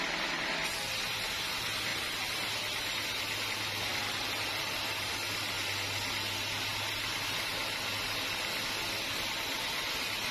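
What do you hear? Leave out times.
Log band saw mill running and sawing through teak logs, a steady, loud mechanical noise with no pauses.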